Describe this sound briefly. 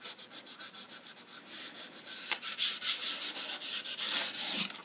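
Pencil scratching across smooth printer paper in quick, rhythmic back-and-forth shading strokes.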